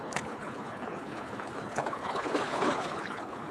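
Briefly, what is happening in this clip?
Ocean surf washing ashore.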